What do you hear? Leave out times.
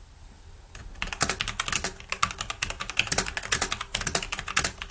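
Typing on a computer keyboard: a few scattered single clicks.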